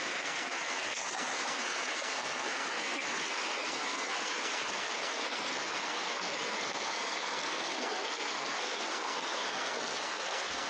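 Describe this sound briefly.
Steady rushing of a flowing river.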